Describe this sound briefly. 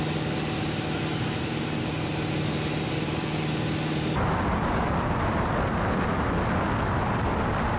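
Single-engine light airplane in cruise.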